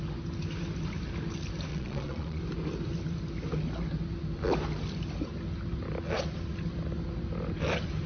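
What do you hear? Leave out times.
Steady low hum of an indoor pool hall's machinery. Over it come a few short rustles and knocks as a wet drysuit is pulled off and handled.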